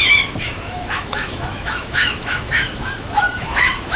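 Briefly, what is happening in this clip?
A Mame Shiba puppy chewing and worrying a plush toy.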